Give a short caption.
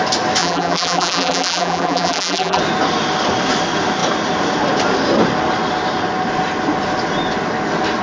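185 series train standing at the station before departure.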